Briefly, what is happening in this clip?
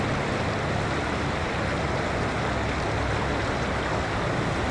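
Steady rush of flowing river current.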